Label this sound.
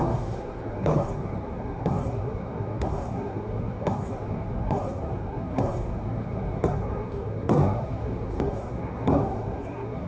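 pen tap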